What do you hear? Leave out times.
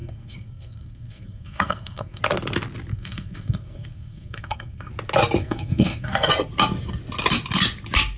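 Handling sounds.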